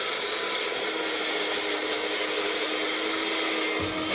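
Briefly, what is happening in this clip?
Personal blender's motor running at full speed, its blade grinding coffee beans: a steady high whine over a dense grinding hiss.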